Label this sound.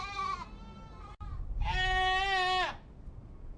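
goat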